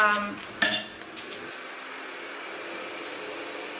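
A wallet being handled: a sharp click about a second in, then a few light metallic clinks.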